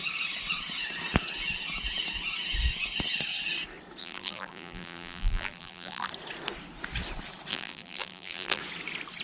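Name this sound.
fishing reel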